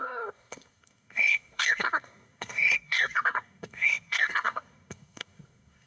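White francolin (white teetar) calling. A soft arched call comes first, then three loud calls about a second and a half apart, each a short high whistle followed by a quick run of falling notes.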